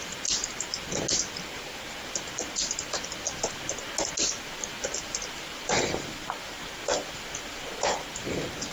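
Computer keyboard typing: irregular, faint key clicks with a few louder keystrokes.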